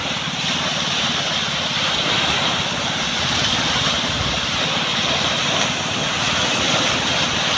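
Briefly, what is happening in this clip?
Small waves washing onto a sandy beach, with wind rumbling on the microphone.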